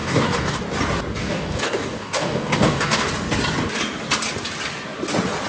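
Flywheel-driven mechanical punch press running, with irregular metallic knocks and clanks as it punches screw holes in a steel motorcycle fuel-tank shell.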